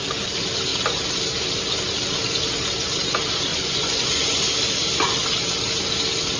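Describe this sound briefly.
Chicken pieces frying in hot oil in a sauté pan, a steady sizzle.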